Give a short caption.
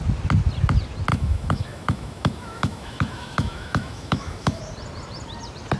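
Claw hammer striking wooden stakes to drive them into soft dirt.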